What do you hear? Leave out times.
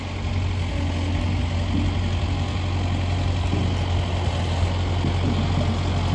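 Kubota tractor's diesel engine running steadily.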